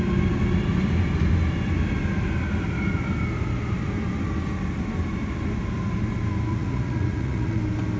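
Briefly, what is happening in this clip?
Boeing 767-300ER jet engines heard from inside the cabin while taxiing: a steady low drone with a steady hum.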